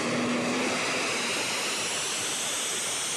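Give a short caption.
Pro Stock pulling tractor's turbocharged diesel engine running flat out under load.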